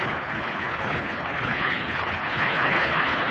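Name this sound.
wind and waves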